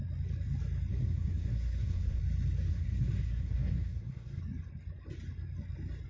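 Road noise inside a moving vehicle's cabin at highway speed: a steady low rumble of engine and tyres, easing off for a couple of seconds before picking up again near the end.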